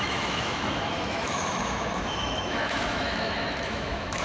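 Badminton rally: rackets striking the shuttlecock in turn, a sharp hit about every second and a half, in a large sports hall.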